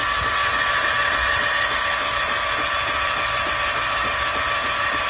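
The 2001 Polaris Magnum 325 ATV's engine being cranked over by its electric starter motor. It gives a steady mechanical whine that stops just after the end.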